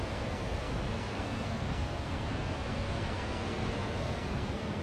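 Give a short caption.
Mountain stream rushing steadily over rocks through white-water rapids, an even, unbroken roar of water.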